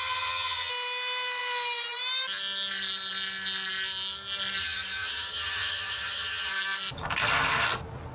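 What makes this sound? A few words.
rotary tool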